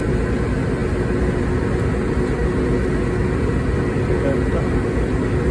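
Steady machinery hum with a few constant tones, unchanging throughout.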